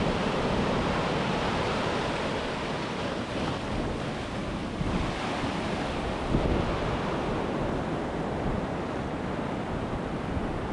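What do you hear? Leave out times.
Ocean surf and wind buffeting the microphone.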